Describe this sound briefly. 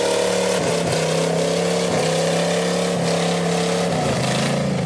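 Pickup truck engines revving hard as the trucks churn through deep mud, the pitch climbing and dropping as the throttle is worked, one truck after another.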